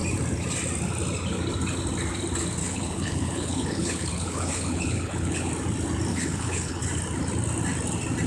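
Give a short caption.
Tractor engine running steadily while driving along the road, heard from on board, with metal rattling over the top.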